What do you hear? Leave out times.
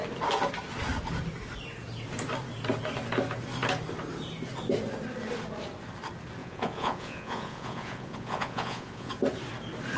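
Hand stuffing white fibre wadding into an MDF speaker enclosure through its driver cut-outs: soft rustling with irregular sharp taps and knocks against the box.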